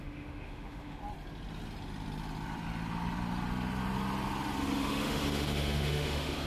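A small van driving past on the street, its engine and tyre noise growing louder to a peak about five and a half seconds in, then fading as it goes by.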